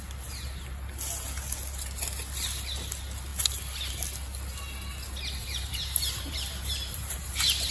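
Short high-pitched chirping calls, scattered through and thickest near the end, over a steady low rumble.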